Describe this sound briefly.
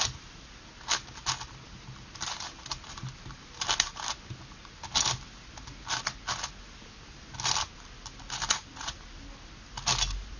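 Layers of a 7x7 plastic puzzle cube being turned by hand through a parity algorithm of wide-layer and U2 turns.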